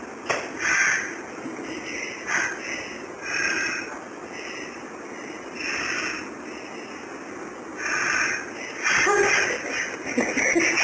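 A person breathing audibly, a breath about every two seconds, then a short burst of voice near the end.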